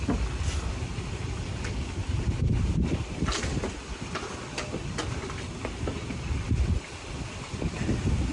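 Wind buffeting the microphone: an irregular low rumble in gusts, strongest about three seconds in, with a few light clicks over it.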